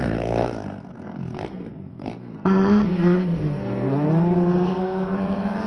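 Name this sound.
motorcycle engine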